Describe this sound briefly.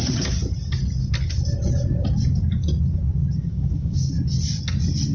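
Car driving slowly over snow, heard from inside the cabin: a steady low rumble of engine and tyres, with scattered light clicks and crunches.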